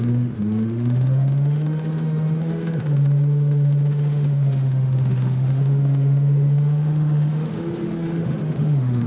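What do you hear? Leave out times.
Car engine heard from inside the cabin, revving hard on an ice track.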